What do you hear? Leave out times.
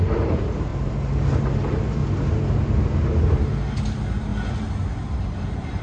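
Demolition excavator's diesel engine running with a steady low rumble, with a few sharp cracks of concrete being crushed.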